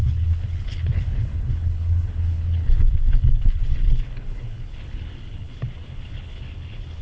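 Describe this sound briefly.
Poma four-seat chairlift riding over a tower's sheave train.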